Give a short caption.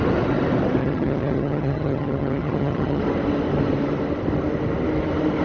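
Bombardier ALP-45DP dual-mode locomotive passing on diesel power: a steady, loud low engine drone.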